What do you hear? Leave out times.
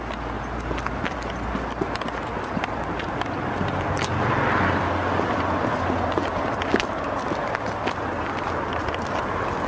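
Footsteps walking on a paved path with irregular clicks and knocks of a handheld camcorder being carried, over a steady hiss.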